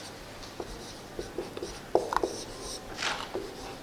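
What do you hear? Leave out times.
Marker pen writing on a whiteboard: short, faint strokes scattered through, with quiet between them.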